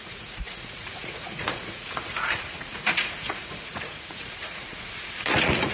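Footsteps on a hard floor, a handful of scattered taps, then a louder thud and rattle of a door shutting about five seconds in, over the hiss of an old film soundtrack.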